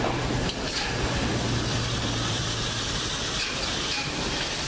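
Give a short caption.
LMS Princess Coronation Class steam locomotive 46233 Duchess of Sutherland running light and slowly, tender-first, past the platform, with a steady low drone underneath and people talking on the platform.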